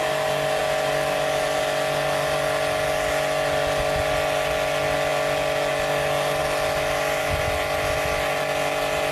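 StarQ W3 1800-watt electric pressure washer running under load, its motor and pump giving a steady, unbroken whine, with the hiss of the high-pressure water jet spraying a wall.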